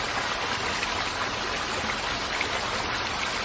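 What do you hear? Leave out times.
Steady rushing of flowing river water, an even unbroken wash of sound.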